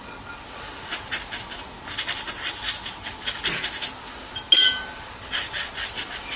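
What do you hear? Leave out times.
Watercolour brush scratching on paper in groups of quick, short dabbing strokes.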